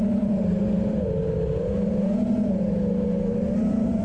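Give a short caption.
A 5-inch FPV quadcopter's brushless motors and propellers whining, the pitch rising and dipping with each throttle change, picked up by the camera on the quad.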